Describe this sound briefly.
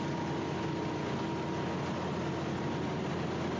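Garden tractors' small engines running steadily as a line of them drives past one after another.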